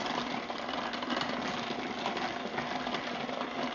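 Electric hand mixer running steadily, its beaters working chocolate chips into thick cupcake batter in a glass mixing bowl.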